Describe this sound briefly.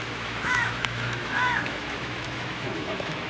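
Crows cawing.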